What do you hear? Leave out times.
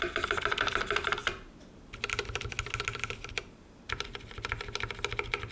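Typing on an IDOBAO ID80 75% mechanical keyboard with lubed Novelkeys NK Cream linear switches and PBT keycaps.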